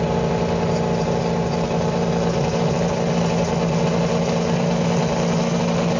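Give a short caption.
Turbocharged diesel pickup truck engine pulling hard under load, held at steady high revs.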